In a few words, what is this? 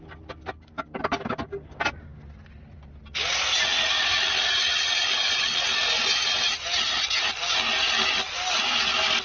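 hand tool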